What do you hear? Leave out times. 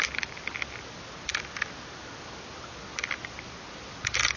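Fishing handline pulled hand over hand through a gloved hand and over the boat's edge.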